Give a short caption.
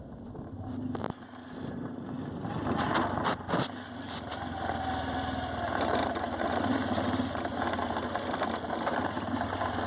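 Honda Livo's 110 cc single-cylinder four-stroke engine running as the motorcycle rides a rough dirt track, its note swelling and dropping several times with the throttle.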